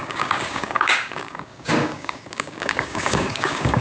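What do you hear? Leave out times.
A sheet of origami paper rustling and crinkling as it is folded and pressed flat by hand, with irregular short crackles and clicks.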